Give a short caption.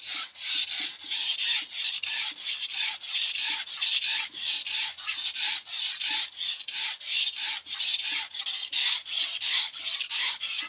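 Chef knife blade being stroked back and forth on a whetstone during the sharpening stage.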